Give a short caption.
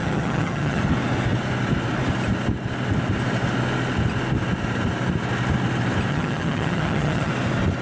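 John Deere 7810 tractor's six-cylinder diesel running steadily under load while pulling a Strautmann Vitesse silage wagon that is picking up grass.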